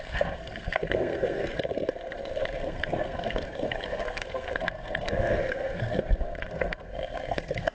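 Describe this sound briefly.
Muffled water sloshing and gurgling heard from underwater, over a steady low rumble.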